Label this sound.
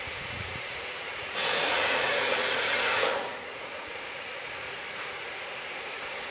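swiftlet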